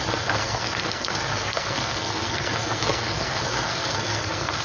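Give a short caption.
Waxy corn kernels simmering in buttery water in a pan on a gas stove: steady bubbling with many small pops. A low, steady hum runs underneath.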